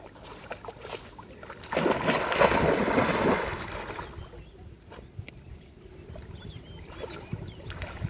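Water sloshing and splashing as a golden retriever wades and then swims in a lake, with a louder two-second rush of noise about two seconds in.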